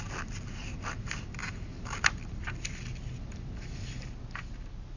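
Scissors snipping through folded construction paper, a quick run of cuts over the first three seconds with one sharper snip a little past two seconds, then a soft rustle of the paper.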